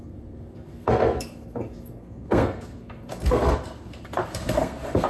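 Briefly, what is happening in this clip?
Kitchen clatter as a plastic cutting board and utensils are set out on the counter: a string of irregular knocks and clacks.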